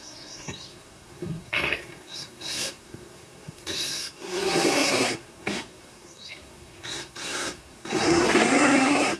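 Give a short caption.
Cordless drill/driver driving screws down into a plywood deck.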